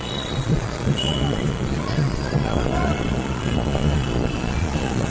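Busy street traffic running steadily, mixed with voices of people nearby. There are two short high beeps, one at the start and another about a second in.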